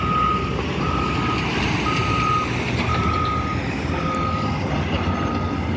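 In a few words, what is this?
reversing alarm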